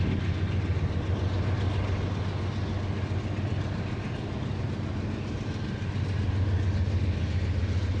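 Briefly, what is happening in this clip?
Two CSX diesel locomotives pulling a freight train across a bridge, engines running with a steady low hum.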